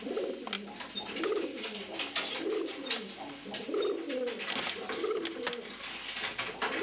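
Domestic pigeons cooing: repeated low coos, about one a second, with sharp light clicks scattered through.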